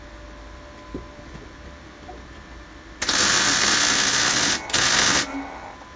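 MIG welder arc crackling on the steel chassis crossmember of a Land Rover Defender: about three seconds in, one weld burst lasting about a second and a half, a brief break, then a second short burst of about half a second.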